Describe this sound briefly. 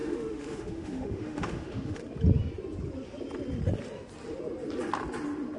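Domestic pigeons cooing steadily in a low warble.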